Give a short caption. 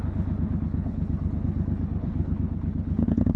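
Triumph Scrambler 1200 XC's 1200 cc parallel-twin engine running as the bike rides through town.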